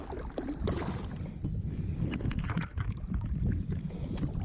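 Water splashing and sloshing as a hand works a trout in a landing net in shallow river water, with wind rumbling on the microphone. A few sharp splashes and clicks come a little past halfway.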